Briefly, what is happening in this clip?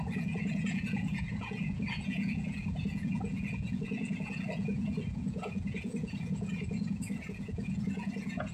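Train running at speed on the rails: a steady, loud rumble with rattling and an occasional faint click.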